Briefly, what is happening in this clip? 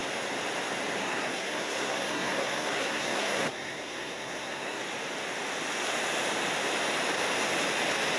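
Ocean surf rushing in a steady wash of noise, its character changing abruptly several times.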